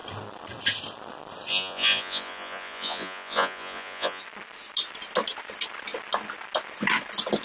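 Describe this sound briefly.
Knife blade working against a stainless steel plate while a sun-dried mango sheet is peeled off it: faint, irregular light clicks and ticks.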